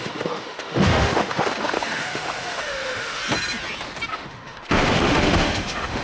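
Gunfire from handguns and rifles: a loud onset of shots about half a second in and a sustained burst of rapid fire starting about four and a half seconds in.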